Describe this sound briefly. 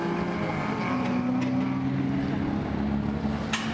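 Race car engines accelerating hard on a circuit, each climbing in pitch through a gear and dropping at the upshift, over and over, with cars passing by.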